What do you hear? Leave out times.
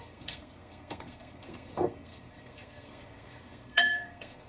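A spoon stirring a thick black-bean sauce in a porcelain bowl, scraping and clinking against the bowl: a few light clinks.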